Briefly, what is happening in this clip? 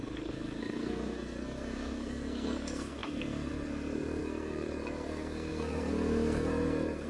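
KTM off-road motorcycle engine running under changing throttle, its pitch rising and falling as it is ridden along a rutted dirt trail. A few sharp knocks and rattles are heard along the way.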